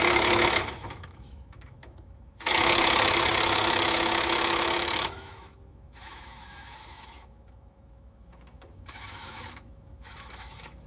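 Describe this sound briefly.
Cordless power tool run in bursts on a bolt at a truck's front steering knuckle.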